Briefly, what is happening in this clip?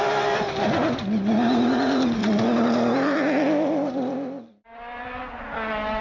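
Suzuki Hayabusa-engined off-road rally car at full speed on a dirt stage, its engine revving up and down through gear changes.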